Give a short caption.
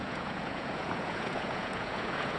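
Two small headwater streams in high runoff rushing together at their confluence.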